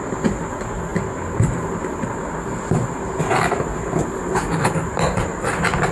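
Scattered light clicks and knocks, with a short rustle about three and a half seconds in: hands handling a cardboard parcel.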